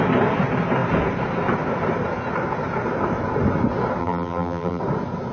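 Rolling rumble and echo of a barrel bomb explosion, slowly fading away, with a small swell about three and a half seconds in.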